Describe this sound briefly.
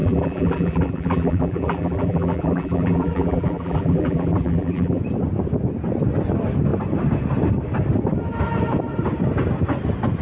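Passenger train rolling along at low speed, wheels clattering over rail joints under steady running noise, heard from an open coach doorway.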